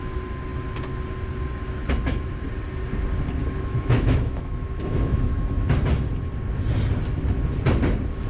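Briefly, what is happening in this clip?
Hankyu 7000-series electric train running on the Kobe Line, heard from inside the front car.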